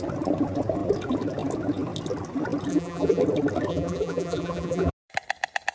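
Continuous crackly, bubbling gurgle like liquid bubbling, which cuts off suddenly near the end. Just after it a fast run of evenly spaced, pitched clicking pulses starts, about nine a second.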